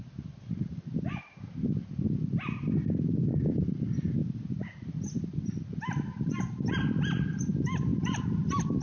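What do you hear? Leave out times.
A pack of scent hounds baying and yelping fast and in overlapping calls, giving tongue while chasing a hare.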